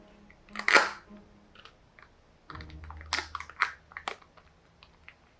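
Hard plastic Kinder Joy toy capsule being handled and prised open. A sharp crackle comes about half a second in, then a quick run of clicks and snaps near the middle as the halves come apart.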